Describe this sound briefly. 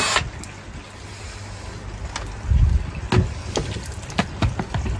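Power drill boring drainage holes in the bottom of waterlogged plant pots.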